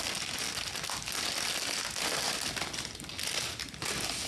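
Small plastic zip-lock bags of diamond-painting drills crinkling as they are handled, in irregular rustles.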